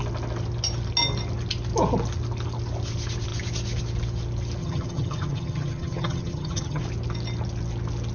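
Steady watery hiss with faint crackles of lamb curry simmering in a pan over a gas grill's side burner, with a low hum underneath. A short falling vocal exclamation comes about one and a half seconds in.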